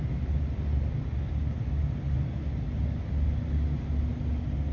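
Low, steady engine rumble with a slight throb; a faint hum joins it about two and a half seconds in.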